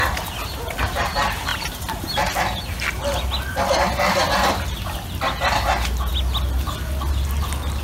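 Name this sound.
duckling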